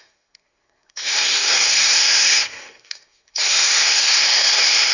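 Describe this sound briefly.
Power drill boring into the edge of a plywood panel with a long twist bit, in three runs that start and stop abruptly. The motor's pitch wavers as the bit loads up in the cut.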